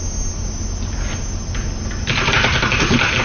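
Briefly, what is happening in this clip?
Typing on a computer keyboard: a few stray keystrokes.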